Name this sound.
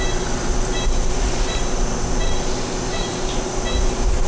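patient monitor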